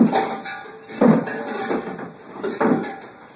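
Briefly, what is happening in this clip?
A series of metallic clinks and knocks, each ringing briefly, as metal tools and parts are handled.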